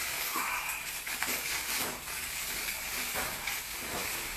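Thin black plastic bag and tissue paper crinkling in scattered, irregular rustles as they are pulled away from a plant's root ball.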